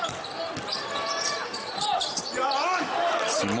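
Basketball game sound in an arena: a ball bouncing on the hardwood court among short knocks and high squeaks from play, with voices from the players and the crowd in the hall.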